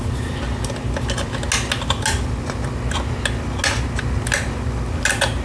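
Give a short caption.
Scattered small clicks and taps, about eight of them, from hands working plastic wire connectors and the circuit-board panel of a garage door opener, over a steady low hum.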